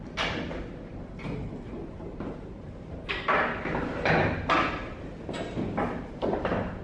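Footsteps on a wooden parquet floor, then a run of knocks and scrapes from a school chair and desk as someone sits down and sets a bag down. The loudest knocks come in a cluster about halfway through, with another sharp one near the end.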